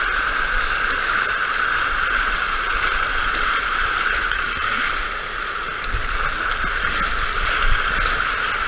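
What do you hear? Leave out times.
Steady rush of high-water whitewater rapids around a kayak.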